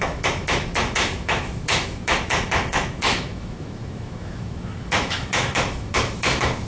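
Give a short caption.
Chalk writing on a chalkboard: a quick run of sharp taps and short strokes as letters are written.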